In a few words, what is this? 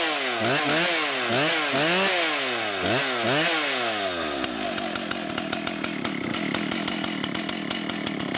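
chainsaw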